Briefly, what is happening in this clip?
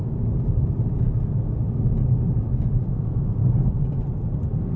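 Steady low drone of a car driving at road speed, heard from inside the cabin: engine and tyre noise on the road.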